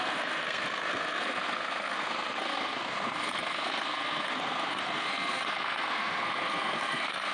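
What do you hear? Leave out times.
Coastguard search and rescue helicopter hovering low over the sea, a steady, unbroken noise of rotors and engines.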